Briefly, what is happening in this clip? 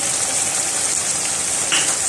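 Chicken cooking in tomato liquid in a large metal pot on the stove, a steady sizzle and bubble.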